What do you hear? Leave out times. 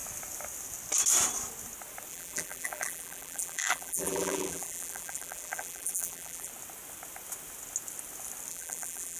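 Clanks and knocks of a cast iron skillet and metal spatula being handled on a gas stove's grates.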